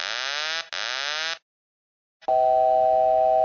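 Boeing 737 cockpit warnings. First the autopilot disconnect wailer: rising wails repeating about every three-quarters of a second, stopping about one and a half seconds in, signalling that the autopilot has disengaged. After a short pause comes the altitude alert, one steady chord-like tone held about a second and a half, signalling that the aircraft is nearing the altitude selected on the autopilot.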